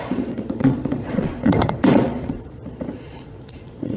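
Hands handling craft materials at a table: light rustling and a quick cluster of sharp clicks about two seconds in.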